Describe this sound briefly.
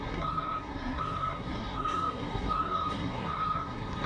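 Reversing alarm of a bus backing up.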